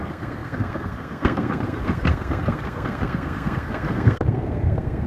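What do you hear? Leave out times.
Wind buffeting the microphone of a moving motorcycle, over the low, steady run of its engine and road noise, rising and falling unevenly in gusts.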